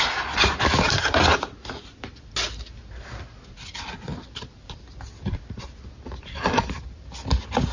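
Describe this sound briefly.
A cardboard Happy Meal box pulled open by hand.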